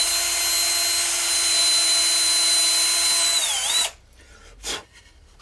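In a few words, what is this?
drill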